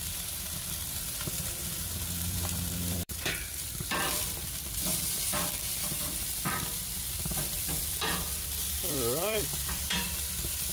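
Jerk chicken pieces sizzling on a barbecue grill's metal grate, a steady hiss with scattered clicks of tongs against the grate as pieces are moved.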